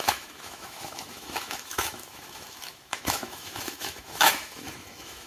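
Bubble wrap being handled and crinkled by hand, giving irregular plastic crackles with a few sharper snaps, the loudest about four and a half seconds in.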